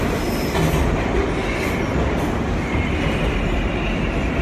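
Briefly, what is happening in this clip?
R143 subway car heard from inside while it runs: a steady rumble of steel wheels on the track.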